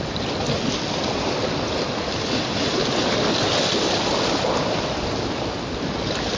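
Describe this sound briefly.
Sea and wind at the shore.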